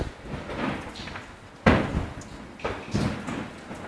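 Aerial fireworks shells bursting: sharp bangs, the loudest about two seconds in and another near the end, each trailing off in a rumbling echo, with smaller pops between.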